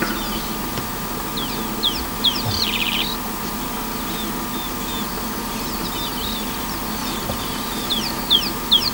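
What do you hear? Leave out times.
Wild birds calling.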